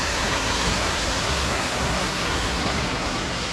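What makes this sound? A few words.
waterfall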